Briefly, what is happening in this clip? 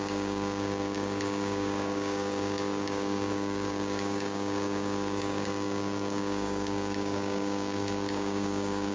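Low, steady mains hum from a hall sound system, with faint, irregular ticks scattered through it.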